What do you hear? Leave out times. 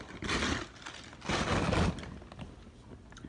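Crisp crunching of a raw cucumber being bitten into and chewed.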